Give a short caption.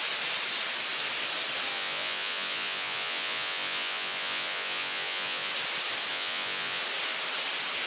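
A loud, steady hiss with no breaks or changes in level.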